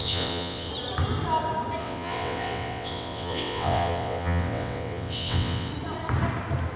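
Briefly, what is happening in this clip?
Basketball game sounds in a large echoing hall: the ball bouncing on the wooden court, high-pitched shoe squeaks and players shouting to each other.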